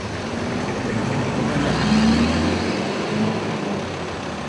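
A motor vehicle passing by: engine and road noise swell to a peak about two seconds in, then fade.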